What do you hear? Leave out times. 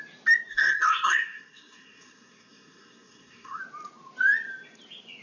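A caged songbird singing: phrases of loud whistled and chirping notes that glide up and down, coming in bursts with short pauses between them.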